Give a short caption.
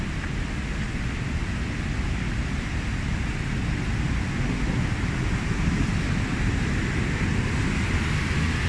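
Mountain stream cascading over boulders in a rocky gorge.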